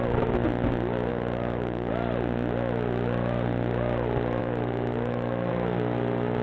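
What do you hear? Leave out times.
Steady, many-pitched electrical buzz from the FPV quadcopter's analog video link.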